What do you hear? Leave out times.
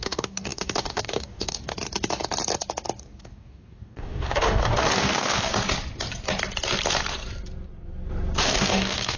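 Objects being crushed under a slowly rolling car tyre: crinkling foil wrappers and plastic cracking and snapping.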